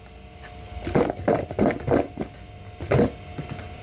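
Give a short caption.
A few sharp knocks as boiled cassava pieces are tossed in a plastic bowl to mix in seasoning.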